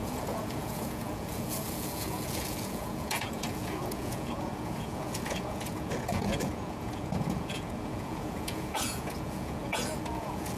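Steady hum inside a stationary E2 series Shinkansen car during a station stop, broken by a handful of short sharp knocks and thumps, the loudest a little past halfway.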